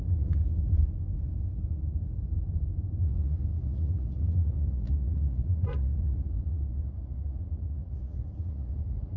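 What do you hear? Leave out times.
Steady low rumble of a vehicle moving along a road.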